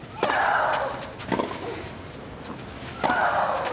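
Tennis rally: three sharp racket-on-ball strikes, the first and last each followed by a player's drawn-out shriek of about a second.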